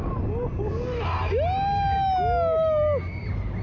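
Riders screaming on a swinging fairground thrill ride: a few short yells, then one long scream from about one and a half seconds in, over a steady low rumble of wind and ride motion.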